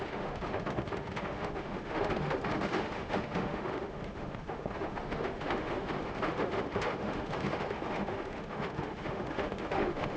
North Coogee WA, Australia - Electrical Storm Just Off The Coast
There was a series of electrical storms just off the coast tonight, looming over garden island, and south to Kwinana. I jumped in the car and headed down to the water to catch some better views of the storm, and I waited for it to get close enough to hear. The rain on the roof is the very edge of the storm and the ocean was just flashing from about 5 strikes a minute, 180 degrees around me. Recorded from inside my car, with the window down. The wind noise is the sound of the wind whipping through the door frame. I was getting pretty wet with the window down, but it provided the best sound. Thanks to Zak for the company while recording this, Recorded on a Zoom H2N, Zoom windshield, with ATH-M40x headphones.
12 November 2017